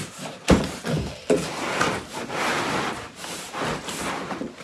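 Plastic wrapping rustling and a cardboard box scraping as a heavy boxed upright vacuum cleaner is lifted out, with a few sharp knocks, the loudest about half a second in.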